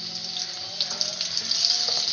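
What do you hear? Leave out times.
Sliced onions sizzling and crackling in hot oil in a steel pot while a wooden spoon stirs them.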